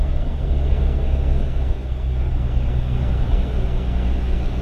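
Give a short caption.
Motorcycle engine running at a steady road speed with wind noise rushing over it, its pitch rising and falling a little.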